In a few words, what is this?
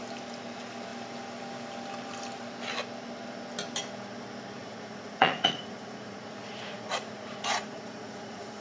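spoon and skillet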